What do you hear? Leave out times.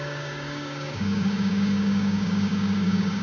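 Flashforge Adventurer 4 3D printer's stepper motors driving the print head.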